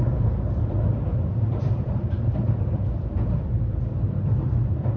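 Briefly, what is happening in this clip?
Inside a 71-931M Vityaz-M low-floor tram running on the track: a steady low rumble of wheels and running gear, with a few faint clicks.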